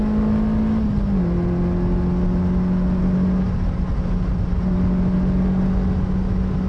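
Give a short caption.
Onboard sound of a historic Lotus Type 25 racing car's engine running loudly on track.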